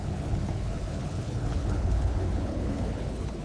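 Dogs' paws crunching and pattering across wood-chip ground, an uneven rustle over a steady low rumble.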